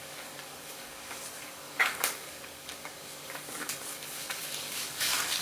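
Ankle-strap buckle of a high-heeled sandal being unfastened by hand: a couple of small sharp clicks about one and a half seconds in, a few fainter ticks later, and soft rustling near the end, over a faint steady room hum.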